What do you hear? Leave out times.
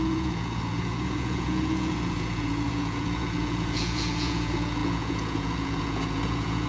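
Mitsubishi BD2E small crawler bulldozer's diesel engine running steadily as it pushes dirt with its blade.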